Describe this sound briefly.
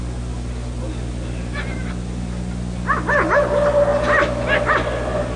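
German shepherd dog whining and yelping.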